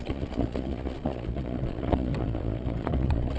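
Mountain bike rolling fast down rough, rocky dirt singletrack: a continuous rattle of tyres, frame and drivetrain over the ground, broken by frequent sharp clicks and knocks as the bike hits rocks and brush.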